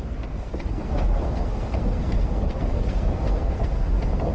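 Pickup truck rolling slowly, a steady low engine and road rumble heard from inside the cab. The hazard flasher ticks lightly and regularly, about three times a second.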